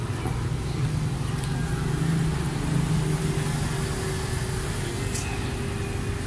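Road traffic: a steady low rumble of vehicle engines, with a steadier engine note that comes in about two and a half seconds in and fades near the end.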